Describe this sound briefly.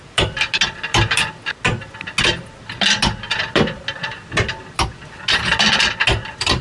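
Wooden clothes hangers clacking against each other and scraping along a wire closet rod as clothes are slid along and rehung: a long run of sharp, irregular clicks and clatters, some in quick clusters.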